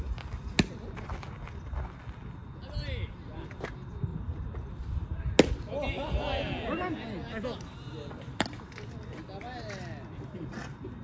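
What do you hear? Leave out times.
Sharp cracks of a baseball in play on a field.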